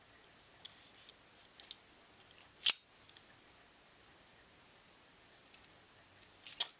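Kershaw Speedbump assisted-opening folding knife handled with a few faint clicks, then one sharp snap about two and a half seconds in as the blade springs open and locks, and another click near the end.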